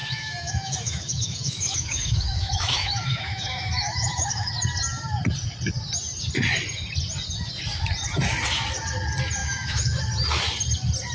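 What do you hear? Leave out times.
Many small birds chirping and twittering in quick, high, overlapping calls.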